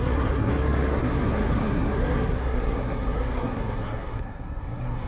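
BMW G310GS motorcycle's single-cylinder engine running while riding, heard with road rumble. The steady engine note fades about two seconds in as the bike eases off toward a junction.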